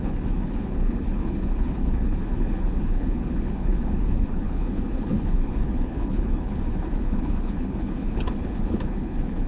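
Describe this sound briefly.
Car driving slowly on a gravel road: a steady low rumble of engine and tyres, with a few sharp clicks.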